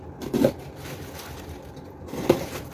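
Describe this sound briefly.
Clear plastic wrap being pulled and crumpled off a fridge, crinkling and crackling irregularly, with a few sharp clicks and knocks.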